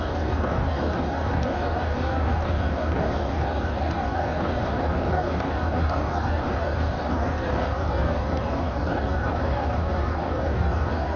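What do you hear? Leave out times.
GE C44AC (AC4400CW) diesel-electric locomotives' 16-cylinder engines running with a steady low drone as they move a coal train through unloading.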